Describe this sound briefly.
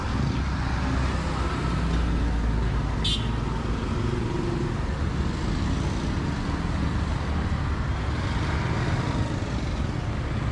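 Road traffic passing close by: cars, motorcycles and a minibus, a steady rumble of engines and tyres.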